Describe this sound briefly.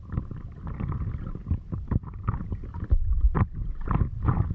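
Water sloshing and gurgling against the nose of a stand-up paddleboard right at the microphone, as a loud, uneven low rumble full of small splashes.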